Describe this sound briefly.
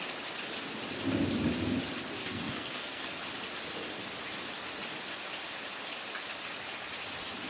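Steady hiss of a spring rainstorm falling on grass and trees.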